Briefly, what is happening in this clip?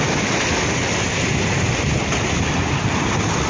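Strong wind buffeting the microphone over rough sea.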